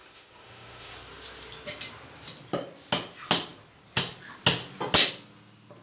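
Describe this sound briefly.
Butcher's cleaver chopping goat trotters and mutton on a wooden log chopping block. The chops are sharp and irregular.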